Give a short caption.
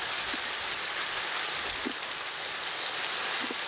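Baby shark pieces with lemongrass and chilies sizzling steadily in a hot wok, stir-fried with a metal ladle that knocks and scrapes against the pan.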